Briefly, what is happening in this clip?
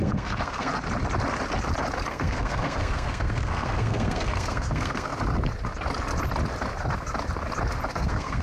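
Downhill mountain bike rattling and clattering over a dirt trail, with tyre noise and a steady stream of small knocks from the bike over rough ground, plus wind on the microphone.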